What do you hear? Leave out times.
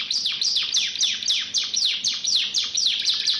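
Domestic canary singing a long rolling trill: fast, high repeated notes.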